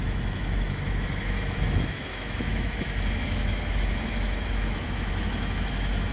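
Heavy diesel engine idling steadily: a low rumble with a constant hiss above it, and one brief knock about two seconds in.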